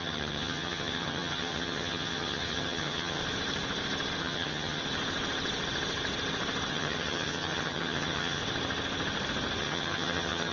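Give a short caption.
Steady whine of a quadcopter drone's motors and propellers as heard from the camera it carries, a constant hum with high-pitched tones over it that do not change.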